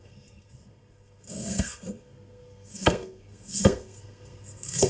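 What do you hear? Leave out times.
A cleaver cutting through ginger and knocking on a wooden cutting board in slow, irregular chops, about a dozen sharp knocks with pauses between them.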